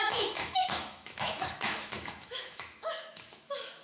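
A woman's short wordless cries and exclamations mixed with quick slaps and taps as she shakes and brushes at her body and clothes. The strikes come thickest in the first two seconds and thin out towards the end.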